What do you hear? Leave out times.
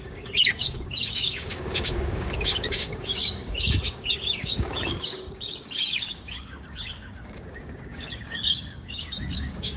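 A large flock of budgerigars chirping and chattering, with wings flapping as birds fly about; the chatter swells and dips in waves.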